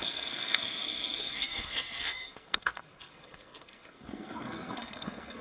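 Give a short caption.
A scuba diver breathing through a regulator: four long breaths in a slow cycle, each a rush of gurgling exhaled bubbles with some hiss, separated by short quiet pauses.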